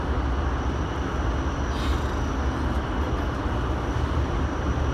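Cabin noise of an Airport Railroad (AREX) express train under way: a steady low rumble with a faint, steady high tone above it.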